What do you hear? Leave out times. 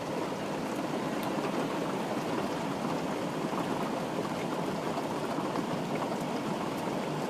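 Heavy rain falling steadily on a tiled roof.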